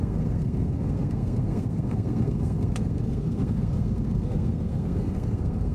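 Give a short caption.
Steady low rumble of cabin noise inside an Airbus A321-200 airliner, even in level throughout, with a few faint ticks.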